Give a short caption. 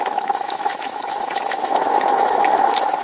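Underwater on a coral reef: a dense, irregular crackle of sharp clicks, the reef crackle typical of snapping shrimp, over a steady hum.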